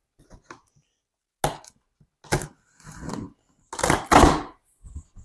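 Box cutter slicing packing tape on a cardboard box, heard as a few short scraping, ripping bursts of blade, tape and cardboard. The loudest and longest rip comes about three and a half seconds in.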